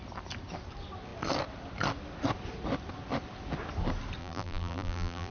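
Close-miked chewing of crisp raw cucumber, with irregular wet crunches and a few louder bites standing out.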